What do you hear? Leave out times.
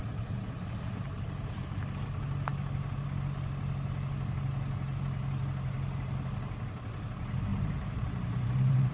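Diesel engine of a cabover semi-truck hauling a house on a trailer, drawing steadily closer and louder.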